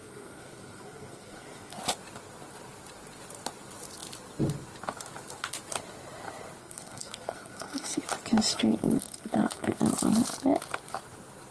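Paper and card of a handmade journal being handled and folded: scattered crinkles and clicks, with a louder spell of rustling and crackling from about seven and a half to ten and a half seconds in.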